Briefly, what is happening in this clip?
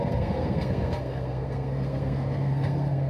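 Rail speeder (track motorcar) towing a small water-tank car along the rails: a steady engine hum with sharp clicks of the wheels over rail joints.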